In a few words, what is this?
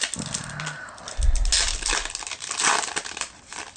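foil wrapper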